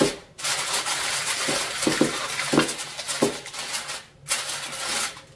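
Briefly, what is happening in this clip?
Aluminium foil crinkling and rustling as hands press and crimp it around the edges of a baking dish, in spells broken by a few short pauses.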